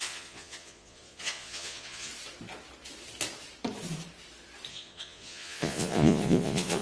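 Fragile stickers peeled off their roll and pressed and rubbed onto a cardboard box: scattered crinkles and taps, then a busier stretch of paper rubbing and crackling near the end.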